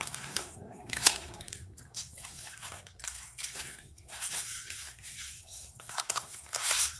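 Clear plastic wrapping and foil sachets crinkling and rustling as they are handled and pulled out of a cardboard packet: irregular crackles, louder toward the end.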